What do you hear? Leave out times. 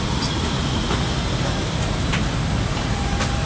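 Steady low rumble of an Airbus A330-200's cabin ventilation while parked at the gate, with a few faint clicks and knocks.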